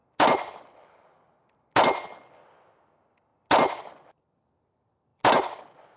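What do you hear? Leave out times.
Taurus GX4 9mm subcompact pistol fired slowly and deliberately.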